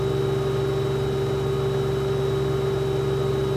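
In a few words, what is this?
hum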